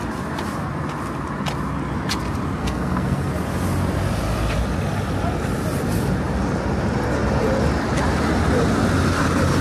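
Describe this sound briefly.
Road traffic at a town junction: cars passing close by.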